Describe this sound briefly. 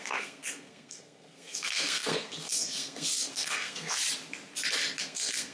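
Sheets of paper being folded and creased by hand for an origami piece, crinkling and rustling in irregular bursts with short pauses between folds. A few heavier thuds stand out.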